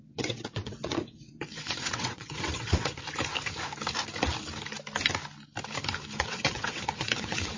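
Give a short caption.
A fork beating thin, liquid batter in a plastic bowl: rapid clicking and tapping against the bowl with wet slapping of the liquid.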